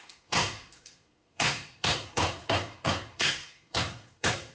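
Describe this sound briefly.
Claw hammer striking the tubular casing of a CRT degaussing wand to break it open.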